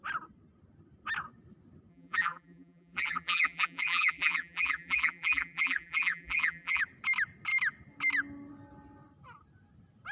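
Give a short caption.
Grey francolin calling.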